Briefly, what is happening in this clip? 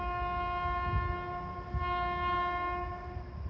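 WAP7 electric locomotive's horn blaring as the train approaches at speed.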